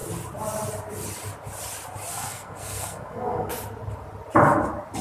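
Chalkboard eraser wiping a chalkboard clean: a rhythmic swishing of quick back-and-forth strokes, about two or three a second. Near the end come two brief louder sounds.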